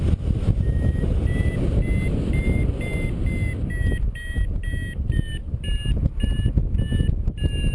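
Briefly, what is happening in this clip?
Wind buffeting the microphone in paraglider flight, with a flight variometer beeping in short, evenly spaced pulses. Two runs of beeps.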